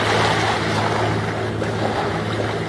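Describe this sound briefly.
Harbour water lapping and washing at the shore in irregular surges, with wind on the microphone, over a steady low hum.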